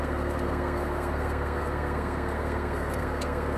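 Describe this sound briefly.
A steady low hum throughout.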